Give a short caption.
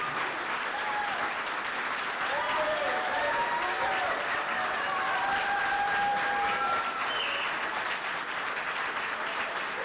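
A large audience applauding loudly, with cheering voices over the clapping.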